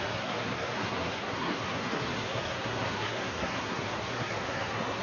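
A shallow rocky creek rushing over stones and small cascades: a steady wash of running water.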